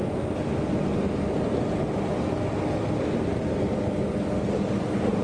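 Traction elevator car travelling through its shaft, heard from inside the car: a steady running rumble with a low hum.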